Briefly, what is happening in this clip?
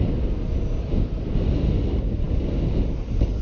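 Steady loud rumble of wind buffeting a helmet-mounted camera and BMX tyres rolling over the track at racing speed.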